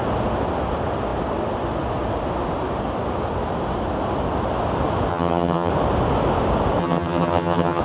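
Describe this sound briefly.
Wind blowing steadily as a rushing noise, swelling and easing slightly in slow gusts.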